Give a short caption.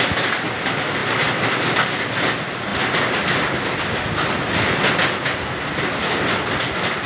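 Hailstorm: hailstones and heavy rain clattering down, a dense, steady rattle of countless small impacts.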